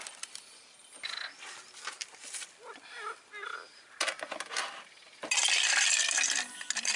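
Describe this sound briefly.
Plates, bottles and glasses being set down on a folding table: scattered clinks and knocks.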